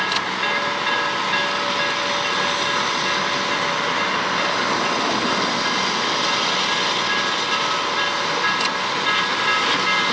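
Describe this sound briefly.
Norfolk and Western steam locomotive running.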